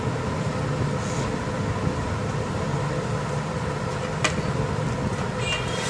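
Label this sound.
background hum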